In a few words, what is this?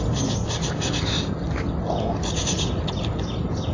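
dog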